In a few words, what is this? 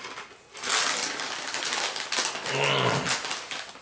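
man moaning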